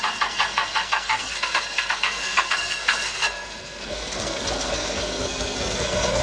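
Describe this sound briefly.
Engine of a Super Vac SVU 50 ventilation fan being started.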